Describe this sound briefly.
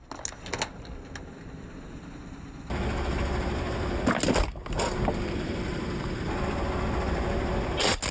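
A car tyre rolling over and crushing objects on asphalt: a series of sharp cracks and crunches, beginning with a plastic toy helicopter breaking. The car's engine runs steadily underneath.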